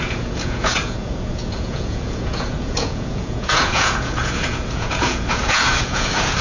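Hands taking small parts out of a cardboard accessory box and its packaging: a few short rustles and clicks, the loudest about three and a half and five and a half seconds in.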